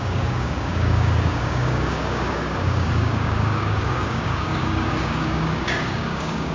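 Low, steady engine-like rumble that swells twice, with a single sharp click near the end.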